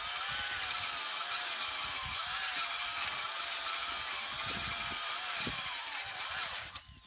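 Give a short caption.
Electric drill spinning a spring-loaded three-stone cylinder hone up and down inside a gasoline-wetted cylinder bore of an Audi 2.0 engine block, the stones grinding the bore wall to break the glaze. The drill's whine wavers in pitch over the grinding.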